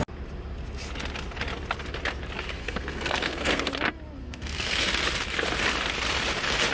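Plastic wrapping crinkling and rustling as it is handled, full of small crackles, with a louder, hissier stretch in the second half.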